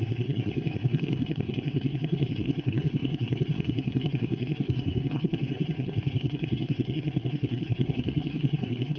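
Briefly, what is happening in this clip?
Small engine running steadily at an even speed, with a fast regular chugging beat.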